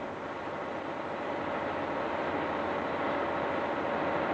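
Tatra 813 heavy truck's air-cooled V12 diesel running steadily as the truck drives, heard from the cab, growing slightly louder. The sound is dull, as on an old film soundtrack.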